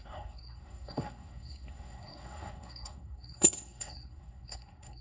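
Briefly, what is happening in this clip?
Tools clicking and clinking on the transfer case bracket bolt under a pickup truck.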